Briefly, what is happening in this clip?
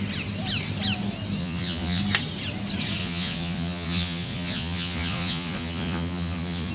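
Evening outdoor ambience.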